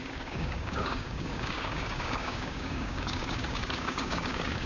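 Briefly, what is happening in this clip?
Rush of wind buffeting the microphone, with the tyres rumbling on hard-packed dirt and the rattle and knocks of a downhill mountain bike descending at speed, over a faint steady hum.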